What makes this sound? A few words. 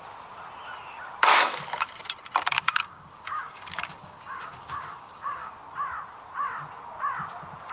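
rifle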